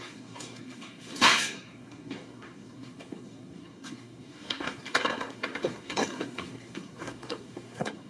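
Metal tools clinking and clattering as they are handled and set down: a loud clank about one and a half seconds in, then a run of clinks around the middle, over a steady low hum.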